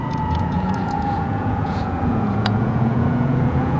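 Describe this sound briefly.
Fire engine siren wailing.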